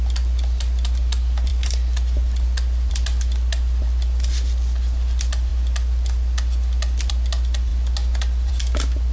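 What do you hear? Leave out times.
Stylus tapping and clicking on a tablet's writing surface during handwriting: irregular light clicks, a few close together, over a steady low hum.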